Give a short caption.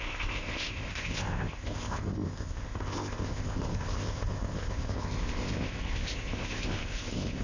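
Mountain bike descending a rocky dirt trail: steady wind rush on the microphone over the rumble of the tyres, with scattered clicks and knocks as the bike rolls over rocks.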